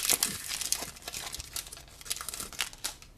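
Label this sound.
foil wrapper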